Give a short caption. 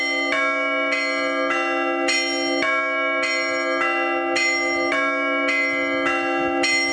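Russian church bells rung from ropes by a single ringer.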